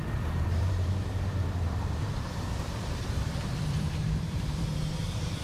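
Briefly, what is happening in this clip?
Steady city road traffic: engines running and vehicles passing in a continuous low rumble.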